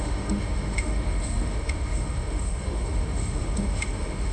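Steady low engine rumble of a boat's machinery space below deck, with a few faint clicks now and then.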